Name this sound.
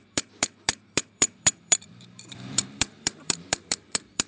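metal tapping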